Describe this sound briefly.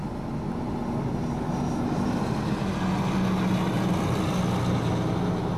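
Fire truck siren wailing, sweeping down in pitch.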